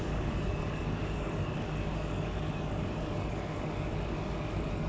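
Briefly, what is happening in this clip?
Fire engine's engine running steadily at the scene, a low continuous rumble with a faint steady whine above it.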